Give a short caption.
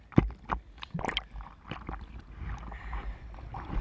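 Sea water slapping and sloshing against a GoPro at the surface in choppy swell, with sharp splashes and gurgles.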